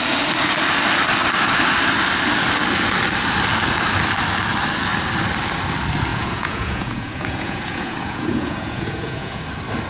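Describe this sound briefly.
TOMIX N-gauge Meitetsu 8800 series model train running on the track: a small electric motor whirring and wheels rolling on the rails, with a few sharp clicks.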